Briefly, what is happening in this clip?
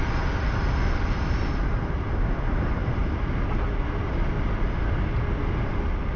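Lyric Graffiti e-bike's electric motor whining as it rides at speed.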